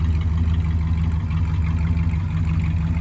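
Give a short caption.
Ford 390 FE V8 running at a steady idle with a low exhaust rumble, still cold from a cold start.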